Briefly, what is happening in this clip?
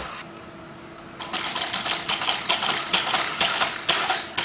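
Reaction-wheel-stabilised monopod hopping robot at work: a fast, continuous clatter of hops and mechanism clicks over a steady high motor whine.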